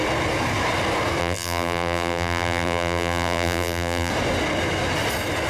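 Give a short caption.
Loaded grain hopper wagons rolling past close by: a steady, loud rumble of steel wheels on the rails, with a steady high-pitched wheel squeal running over it.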